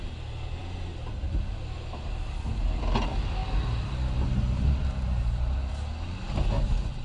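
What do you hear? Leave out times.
Volvo TGB 13 6x6 with its straight-six petrol engine running under load, its pitch rising and falling as the truck crawls over rough ground. A few sharp knocks are heard along the way.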